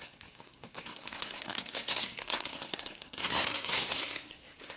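Metallised antistatic bag crinkling as a graphics card is pulled out of it: a run of crackly rustles, loudest about three and a half seconds in, then fading out near the end.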